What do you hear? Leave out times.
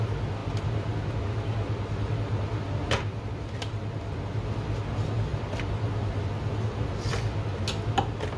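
Steady low hum of kitchen machinery, with a few light clicks and knocks as a knife trims lamb loin on a plastic cutting board.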